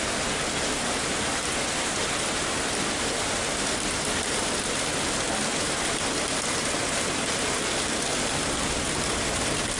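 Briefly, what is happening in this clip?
Heavy rain falling steadily, an even dense hiss with scattered sharper drop hits.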